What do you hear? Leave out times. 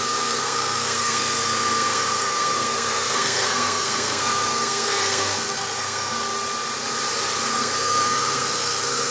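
Corded electric drill running steadily as a homemade disc sander, its motor giving a steady whine that wavers slightly, while a piece of wood is pressed against the spinning sandpaper disc and sanded.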